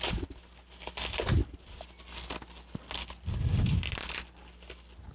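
Shipping packaging being unwrapped by hand: the wrapping tears and crinkles in several short bursts, the longest about three and a half seconds in.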